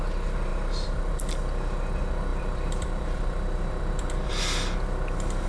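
A few faint computer mouse clicks over a steady low electrical hum, with a short airy hiss near the end.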